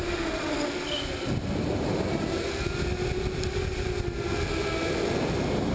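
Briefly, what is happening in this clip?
Electric go-kart motor whining under way.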